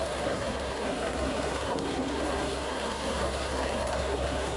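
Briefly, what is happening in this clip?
Hitachi crawler excavator's diesel engine running steadily as it works, with hydraulic and machine noise over a low hum.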